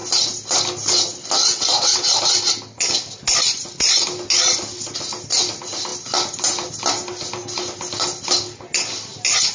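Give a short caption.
A spatula stirring and scraping flattened rice (chire) in a metal pan.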